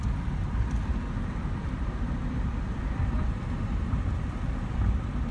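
Steady low road and engine rumble inside a car's cabin while driving on a highway.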